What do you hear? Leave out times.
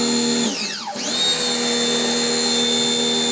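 Electric pressure washer motor running with a steady whine.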